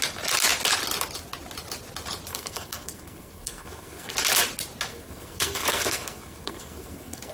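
Fingernails picking and scratching at the edge of a clear plastic face shield, working to lift the protective film off the lens: short, faint bursts of clicking and crackling, strongest at the start and again about four and a half seconds in.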